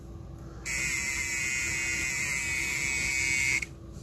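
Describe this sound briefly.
CC308+ RF bug detector's alarm sounding from its built-in speaker.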